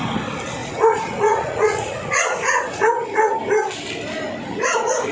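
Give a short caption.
A dog barking repeatedly in short yelping barks at uneven intervals.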